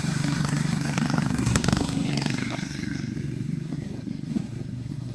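Small single-stage snowblower's gas engine running steadily with a fast, even pulse, growing fainter about halfway through.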